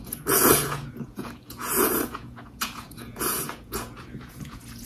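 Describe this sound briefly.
Close-up eating sounds: a person slurping and chewing chewy spicy mixed noodles (bibim jjolmyeon) with leafy salad greens. There are several separate loud slurps.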